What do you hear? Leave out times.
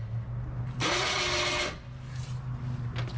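Electric winch hauling a paddle boat up on its strap, the motor whining in short repeated bursts over a steady low hum.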